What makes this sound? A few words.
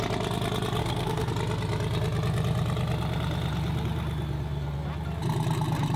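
truck engine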